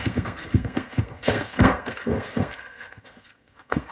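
Sticker books and paper being handled on a tabletop: a run of soft taps and rustles with one louder thump just under two seconds in, then quiet apart from a small click at the end.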